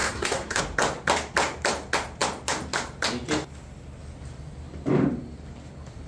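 A small group applauding with even hand claps, about four a second, that stop after nearly four seconds. A short, low sound follows about five seconds in.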